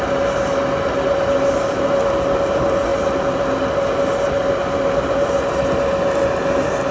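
A steady hum: one constant mid-pitched tone over an even background noise, with no change in level.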